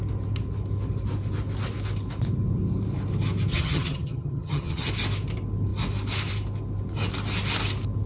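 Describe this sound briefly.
Kitchen knife cutting thick-sliced pork belly into small pieces on a sheet of baking paper.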